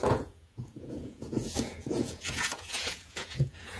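Cardstock and patterned paper being handled on a craft mat: faint scattered rustling and light taps, with a brief louder rustle right at the start.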